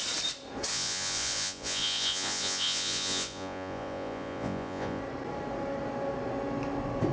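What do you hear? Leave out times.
Compressed-air blow gun blowing coolant off a freshly tapped part in the lathe chuck.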